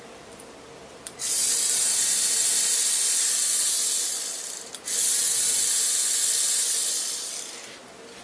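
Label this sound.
3D pen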